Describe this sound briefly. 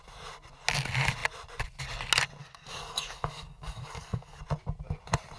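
Handling noise: cloth scraping and rubbing over the camera's microphone as it is carried against a coat, with scattered knocks and a few louder rustling bursts, over a low steady hum.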